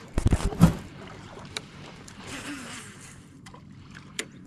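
Handling noise aboard a fishing kayak: two loud, short bumps just under a second in, then a softer rustle a couple of seconds later.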